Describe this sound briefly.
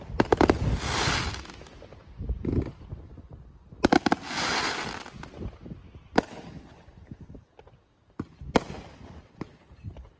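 Firework cakes firing a fast, continuous volley of aerial shots, a string of sharp bangs as shells launch and burst overhead.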